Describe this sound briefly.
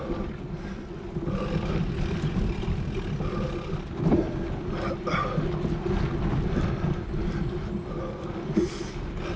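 Mountain bike ridden along a dirt forest trail, heard from a camera mounted on the rider or bike: steady rumble of knobby tyres rolling and wind on the microphone. Occasional sharp knocks from bumps in the trail are the loudest moments.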